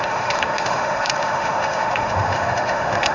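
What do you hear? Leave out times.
Underwater ambience picked up through a camera housing: a steady hiss with scattered, irregular sharp clicks and crackles.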